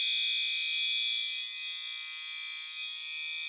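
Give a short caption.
Fire alarm sounding a steady, continuous high-pitched tone, set off by pulling a Resideo glass-rod pull station.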